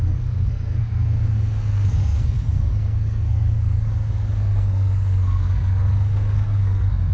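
Motorcycle riding along a street: a steady low engine drone mixed with wind rumble on the handlebar-mounted camera's microphone.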